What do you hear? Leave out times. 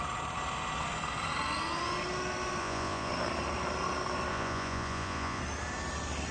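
Radio-controlled model helicopter's motor and rotor starting up.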